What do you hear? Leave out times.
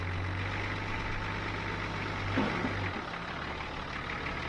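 Flatbed tow truck's engine idling steadily while a four-wheel drive is loaded onto it, the engine note shifting pitch a few times, with scattered clicks and knocks.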